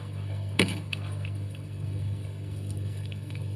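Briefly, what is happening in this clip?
Jackfruit stew in coconut milk being ladled from the pot into a serving dish: soft wet scooping and pouring.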